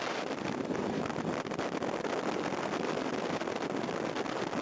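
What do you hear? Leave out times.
Motorcycle riding at speed, heard as a steady rush of wind on the microphone over the running engine.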